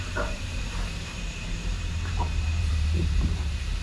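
A steady low rumble that swells a little around the middle, with a few faint short sounds over it.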